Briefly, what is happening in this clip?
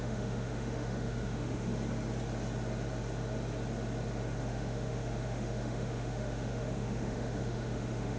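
1975 Amana Radarange RR-6W microwave oven running on defrost with its magnetron cycled off: a steady electrical hum and fan noise.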